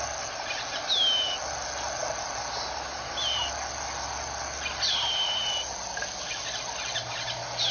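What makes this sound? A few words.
bird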